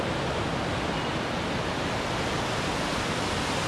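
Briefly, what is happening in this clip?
Kilkila waterfall rushing over sandstone ledges in full, muddy flow: a loud, steady wash of falling water.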